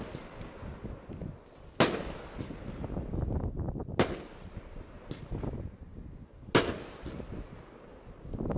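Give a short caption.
Lesli Royal Class 'Lord Snow' 26 mm firework battery firing shot after shot.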